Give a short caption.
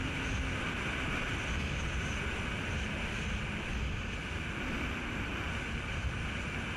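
Jet ski engine running slowly with a steady low hum that dips and comes back up.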